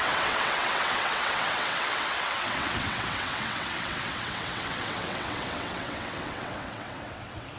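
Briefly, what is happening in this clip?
Sea surf breaking and washing up a pebble beach.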